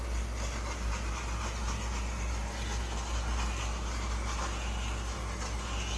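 Handheld gas torch hissing steadily as its flame is passed over wet acrylic pour paint.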